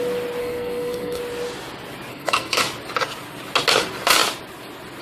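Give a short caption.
Irregular clicks and knocks of hands working on an LED TV's main board, pressing plastic wire-harness connectors into their sockets.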